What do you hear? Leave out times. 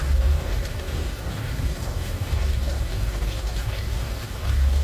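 Water trickling and pouring steadily into a small pond tub, over a low, uneven rumble.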